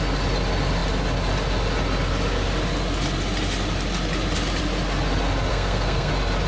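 Kitchen extractor fan running with a steady whooshing drone and low hum, over the gas burners under the kebabs. A few faint light taps, such as a basting brush on the rack and foil tray, sound over it.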